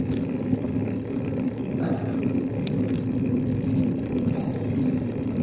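Steady low rumble of wind and riding noise on a bike-mounted action camera's microphone during a slow uphill climb on a road bicycle.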